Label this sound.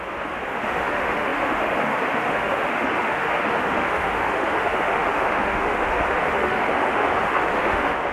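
water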